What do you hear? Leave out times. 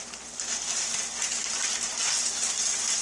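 Flour-coated chicken thighs frying in hot vegetable oil in an electric frying pan.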